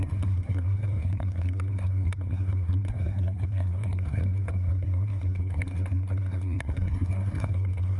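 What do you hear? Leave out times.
Steady low rumble of wind buffeting and road vibration picked up by a GoPro Hero 2 in its housing on a moving bicycle's seat post.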